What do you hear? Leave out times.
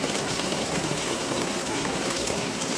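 Steady rain falling on leaves and a tarpaulin roof: a dense, even patter of drops.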